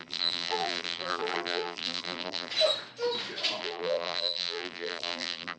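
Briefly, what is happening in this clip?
A dog whining and whimpering over and over in short, wavering cries, excited at the prospect of a walk.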